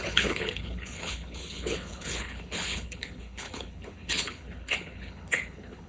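Eating sounds from snow crab legs in seafood-boil butter sauce: chewing crab meat and sucking sauce off the fingers, with several short wet smacks.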